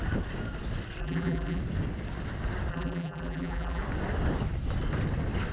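Wind buffeting the microphone of a GoPro HERO11 Mini on a mountain bike ridden at speed: a loud, steady low rush that comes up suddenly at the start, with a few knocks from the bike over rough ground.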